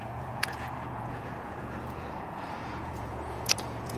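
Steady low background hum with two short sharp clicks, one just over half a second in and one near the end, the second as a hand takes hold of the pickup truck's exterior door handle.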